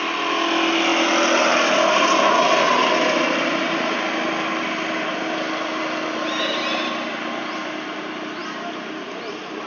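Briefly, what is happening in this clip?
Engine drone of something passing at a distance.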